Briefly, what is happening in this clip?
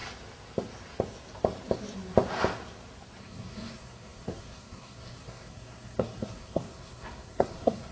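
Marker writing on a whiteboard: faint, irregular short taps and scratches of the pen strokes.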